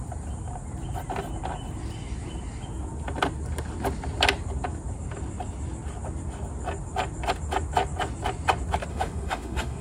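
Light clicks and taps of electrical wires and copper crimp terminals being handled against a plastic control-box enclosure, scattered at first and then a quick run of clicks in the second half. A steady high insect drone sounds throughout.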